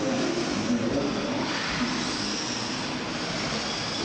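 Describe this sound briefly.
Radio-controlled drift cars running in close tandem on a smooth indoor track: a steady hiss of tyres sliding, with motor whine that wavers in pitch.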